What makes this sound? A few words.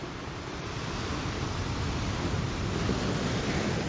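rushing noise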